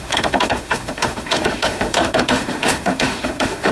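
Hand screwdriver turning a screw into the plastic dash trim: a run of quick, irregular clicks and ticks, several a second.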